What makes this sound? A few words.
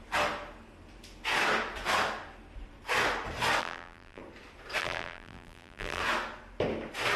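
trowel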